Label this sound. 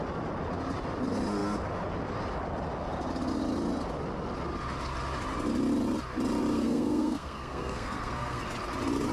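dirt bike engine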